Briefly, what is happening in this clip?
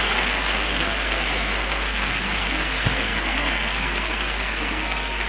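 Large theatre audience applauding, the clapping slowly dying down.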